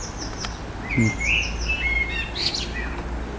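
Small garden songbirds singing. One repeats a quick phrase of about five high, falling notes several times, and a second bird adds lower chirps in the middle, over a low steady rumble.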